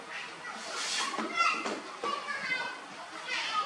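Baby macaque giving a series of short, high-pitched squeaky calls.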